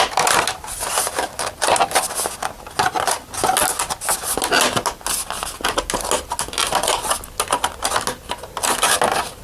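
Thin vacuum-formed plastic sheet flexed back and forth by hand along a scored line, crackling and clicking irregularly as it splits along the score.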